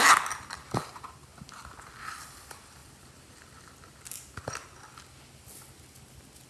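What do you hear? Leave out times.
Hands handling crinkly plastic packaging and small plastic bottles: scattered crinkling rustles and sharp clicks, with two longer bursts of crinkling.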